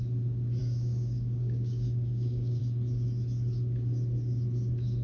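A steady low electrical hum, with a few faint, short scratchy strokes of a marker writing on a whiteboard.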